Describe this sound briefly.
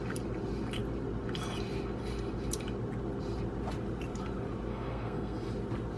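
A person biting and chewing a toasted sandwich.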